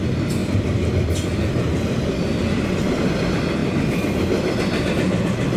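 Double-stack intermodal container train rolling past close by: a steady rumble of steel wheels on the rails, with a couple of faint clacks in the first second and a half.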